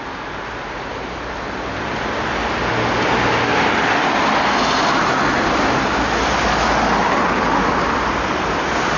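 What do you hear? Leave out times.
Road traffic.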